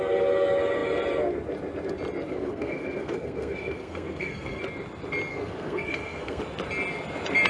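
G-scale model C-19 steam locomotive with a passenger train: a chime whistle blows for about a second and a half, then a bell rings steadily at a regular pace. Under it the train runs on the track, with clicking and rumble growing louder as it draws up and passes near the end.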